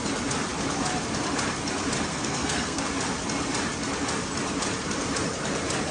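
Many jute weaving looms running together in a mill hall: a loud, steady, dense clatter of rapid mechanical ticks.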